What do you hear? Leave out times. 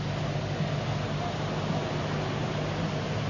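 Steady rush of water pouring through canal lock gates, with a boat engine's low, even idling hum underneath.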